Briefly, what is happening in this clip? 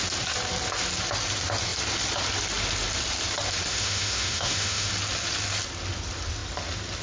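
Diced chicken and green peppers sizzling in hot oil in a non-stick frying pan, while a wooden spoon stirs them and knocks against the pan in frequent sharp clicks.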